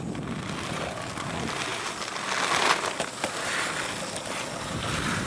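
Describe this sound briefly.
Xlider skate wheels rolling over pavement, a steady rough rolling noise with a few short clicks, with wind buffeting the microphone.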